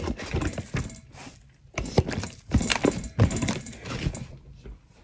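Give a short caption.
Irregular knocks and clatters of plastic ingredient tubs, lids and a metal spoon being handled and set down on a worktop, in three short bursts with quieter gaps between.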